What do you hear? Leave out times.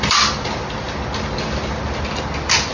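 A few sharp knocks and clicks at irregular intervals, two of them much louder than the rest, over a low steady background.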